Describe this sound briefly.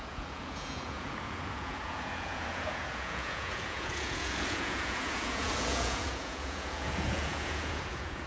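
Outdoor street ambience.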